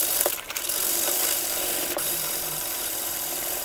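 220-grit sandpaper rubbed by hand over black ABS plastic, a steady scratchy hiss, sanding away a dried drip mark on a Mercedes W126 instrument cluster housing.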